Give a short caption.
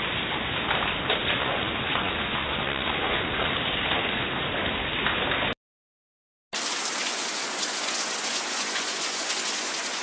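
Rain pouring steadily in a thunderstorm.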